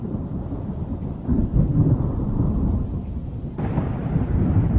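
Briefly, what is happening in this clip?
Wildfire burning through pine trees: a loud, dense low rumble with crackling.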